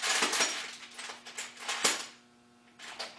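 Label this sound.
metal hardware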